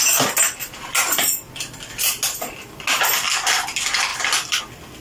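Small metal clinks and clicks with bursts of rustling as a new door lock cylinder and its keys are handled and taken out of their box.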